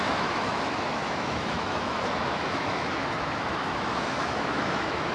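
Steady city road traffic noise: an even, continuous wash of cars on a busy street.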